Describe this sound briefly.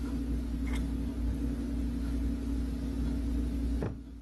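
Steady machine hum with a low rumble, like an appliance fan or motor running.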